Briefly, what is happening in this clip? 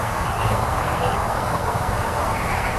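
Backyard ambience: scattered short chirps and calls from small birds, over a steady background hum.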